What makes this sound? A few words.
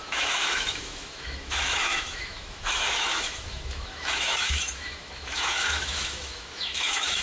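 rake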